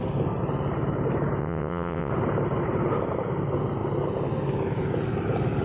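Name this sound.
corn mill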